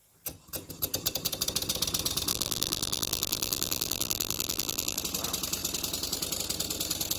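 Small model beam engine starting up: a couple of clicks as the flywheel is turned over, then about half a second in it begins running, its exhaust beats quickly gathering speed into a rapid, even chuffing with a hiss.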